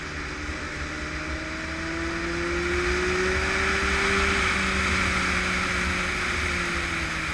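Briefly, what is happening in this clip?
Honda sport motorcycle riding at speed through bends.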